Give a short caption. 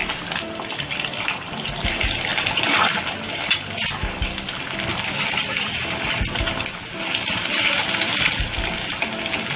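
Eggs sizzling in hot oil in a steel kadai while a metal spatula scrapes and clinks against the pan, breaking them up into scrambled pieces. The sizzling hiss is steady and full of sharp scraping clicks.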